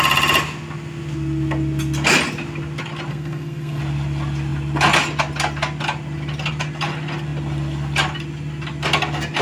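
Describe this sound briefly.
Hydraulic breaker on a Cat 305.5E2 mini excavator hammering rock in bursts.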